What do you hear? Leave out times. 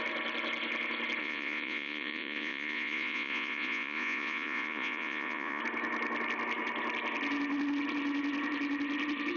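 A loud, steady drone made of many held tones.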